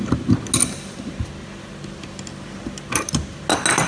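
Adjustable spanner clicking and clinking on a steel nut and the stainless steel rinser tray as the nut is tightened, with a few light clicks early on and a cluster of sharper metal clinks about three and a half seconds in.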